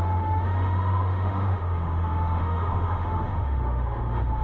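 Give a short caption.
Arctic Cat Wildcat side-by-side driving along a dirt trail, its engine running steadily with the note shifting a little now and then, and a steady high whine over it, heard from inside the open cab.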